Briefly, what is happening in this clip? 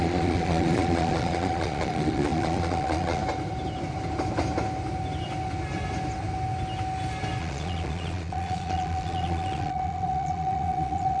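Passenger train coaches rolling past close by, the wheels clattering steadily over the rails.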